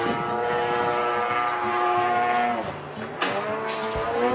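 The 26cc single-cylinder gas engine and propeller of an RC Extra 260 aerobatic model plane, buzzing steadily in flight. About three seconds in it drops back as the throttle eases, then its pitch climbs again as power comes back on.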